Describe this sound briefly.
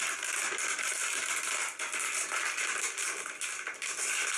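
Plastic wrapper of a Chips Ahoy cookie package crinkling and crackling as it is torn open and handled.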